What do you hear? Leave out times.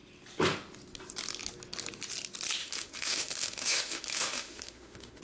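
A foil trading-card pack wrapper crinkling as it is handled and torn open.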